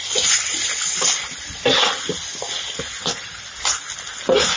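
Chicken pieces in red spice paste frying in a pan: a faint sizzle broken by sharp, irregular pops and crackles, about one a second.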